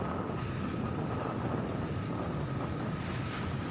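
Steady wind rumble on the microphone of a moving vehicle, mixed with motorcycle engine and road noise, with a faint steady whine over it.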